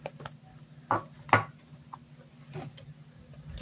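A few faint clicks and taps of rigid plastic card holders being handled and set down on a wooden tabletop, the two clearest a little after a second in, over a steady low hum.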